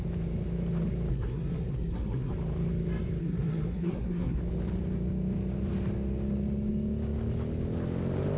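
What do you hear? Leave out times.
Aprilia Dorsoduro 750 V-twin engine with an Akrapovič exhaust, running steadily at low road speed.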